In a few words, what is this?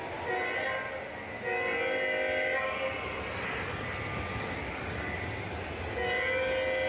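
model train horn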